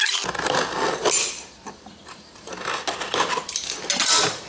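Hands working open a long cardboard shipping box: scraping and rustling with a few sharp clicks and knocks, quieter for a moment in the middle.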